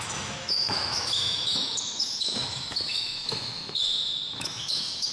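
Basketball bouncing on an indoor hardwood gym court, about ten sharp thuds, mixed with short high squeaks of basketball sneakers on the floor.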